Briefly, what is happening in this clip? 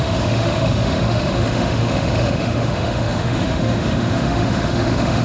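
Ford tractor's diesel engine running steadily under load as it tows a silage trailer at a slow pace.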